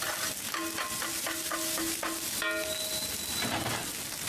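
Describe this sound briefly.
Egg and masala frying on a large flat griddle: a steady sizzle with frequent sharp metallic clanks and scrapes of metal spatulas chopping the egg and mixing it into rice.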